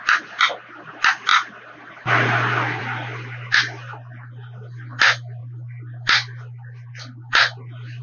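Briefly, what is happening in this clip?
Hard plastic clicks from the handle switches of a KNB ER-10 handheld megaphone. The press-to-talk trigger is clicked in quick press-and-release pairs.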